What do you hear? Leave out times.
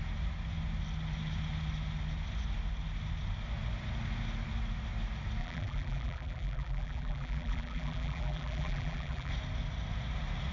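A vehicle's engine running at road speed under a steady rush of wind and road noise on an outside-mounted camera. The engine note shifts in pitch several times.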